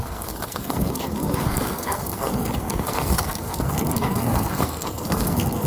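A Cane Corso panting on a walk, with footsteps on pavement.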